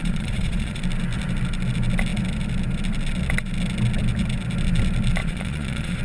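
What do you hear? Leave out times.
Car driving on a town road, heard from inside the cabin: steady low engine and tyre noise.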